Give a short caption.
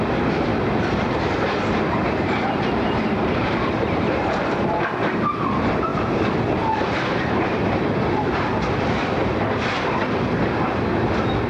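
Freight train of loaded coal hopper wagons rolling steadily past, a continuous rumble of wagons with the wheels clicking over rail joints.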